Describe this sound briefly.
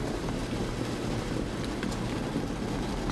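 Small chain-and-paddle elevator running steadily, its chain and paddles dragging wet chicken manure up the steel trough.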